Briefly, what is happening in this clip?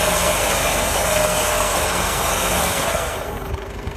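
Vehicle winch reeling in its cable under load, hauling a loaded wood sled uphill.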